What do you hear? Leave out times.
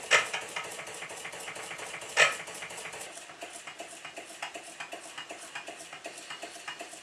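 Model 'Minnie' type live-steam traction engine's single-cylinder steam engine running under test, with a fast, even rhythm of exhaust beats. It starts softer with a few sharp clicks.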